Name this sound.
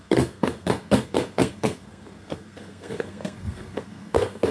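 plastic tapping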